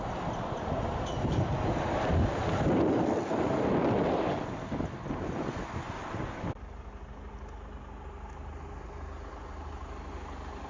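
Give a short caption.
A Mercedes-Benz Actros tractor unit drives past.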